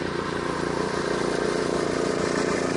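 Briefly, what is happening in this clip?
Pickup truck and its tow-behind mower running steadily.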